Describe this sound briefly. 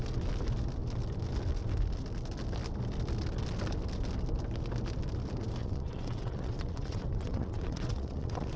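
Rain hitting a vehicle's windshield, many sharp drop ticks over a steady low rumble.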